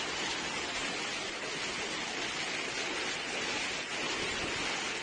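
Hail and heavy rain falling hard in a hailstorm, a steady dense hiss of countless small impacts on pavement and hail-covered ground.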